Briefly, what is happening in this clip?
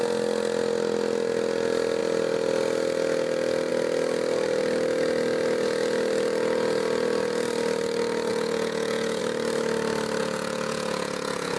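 Garden pulling tractor's engine running loud and steady.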